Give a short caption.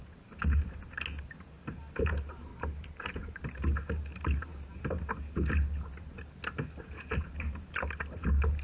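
Choppy seawater slapping and splashing against the plastic hull of a Hobie fishing kayak in irregular knocks and splashes, over a steady low rumble.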